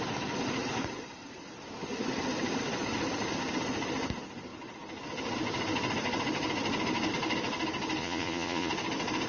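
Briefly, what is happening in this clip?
Ride-on live steam miniature locomotive running along its track: a steady, dense noise of the running gear and steam, dipping briefly several times.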